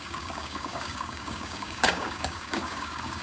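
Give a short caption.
Egg omelette frying in oil in a pan: a steady sizzling crackle.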